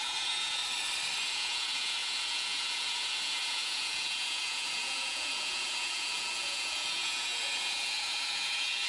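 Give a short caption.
Vacuum pump of a can seam leak tester running, pulling a vacuum on a water-filled chamber with a sealed tin can held under water to check its double seam for leaks.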